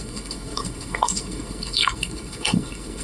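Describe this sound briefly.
A person chewing a mouthful of food slowly.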